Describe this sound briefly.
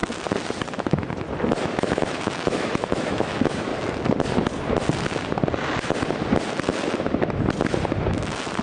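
Consumer firework batteries (cakes) from PGE, Pyrostar and Helios fired in a chain: a dense, unbroken barrage of rapid, overlapping bangs with no pause.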